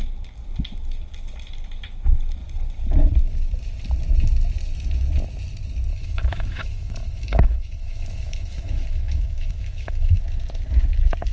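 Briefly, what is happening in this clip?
Underwater ambience heard through a diver's camera housing: a steady fine crackle of tiny clicks, typical of snapping shrimp on a rocky reef.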